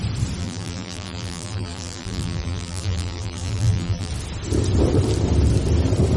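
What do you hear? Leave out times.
Rain falling steadily with a low rumble of thunder beneath it.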